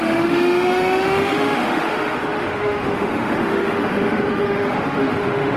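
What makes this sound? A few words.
fire truck siren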